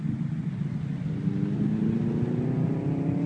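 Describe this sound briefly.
Subaru Impreza rally car's turbocharged flat-four engine pulling under throttle.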